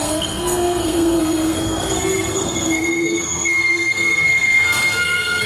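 MARC bilevel passenger coaches rolling slowly past while the train slows into the station, their wheels squealing in several held tones. A lower squeal fades about halfway through as higher-pitched ones take over.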